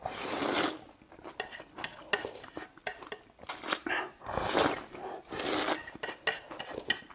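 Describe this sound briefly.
Eating at a table: cutlery clicking and clinking against dishes in many quick, irregular taps, with chewing mixed in.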